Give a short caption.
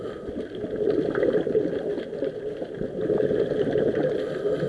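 Underwater noise picked up through the camera housing: a continuous churning rumble with bubbling that rises and falls.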